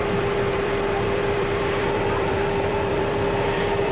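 Steady electrical hum with an even hiss behind it in the cockpit of a parked Airbus A320neo, its engines not yet started.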